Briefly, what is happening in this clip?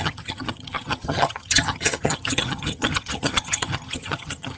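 Close-miked eating sounds: a person chewing and biting food, with dense wet mouth clicks and smacks.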